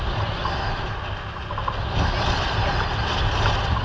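Wind buffeting the microphone on a moving motorcycle, a heavy fluctuating rumble with the rush of road and engine noise beneath.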